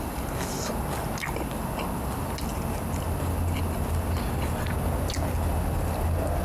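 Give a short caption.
A person chewing food close to the microphone.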